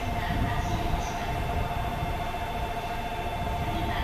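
200 Series Shinkansen train running slowly into a station platform: a low rumble under a steady, pulsing pair of tones.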